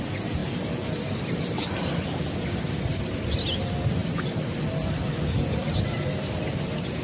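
Rice-field ambience: wind rumbling on the microphone, a steady high-pitched insect drone, and a few faint, short bird chirps.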